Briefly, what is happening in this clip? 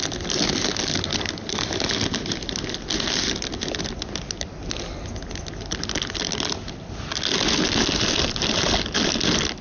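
Clear plastic bag crinkling and rustling as it is handled with a caught fish going into it.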